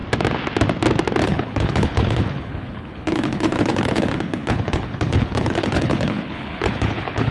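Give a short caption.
Fireworks display: aerial shells bursting in rapid, overlapping bangs and crackles.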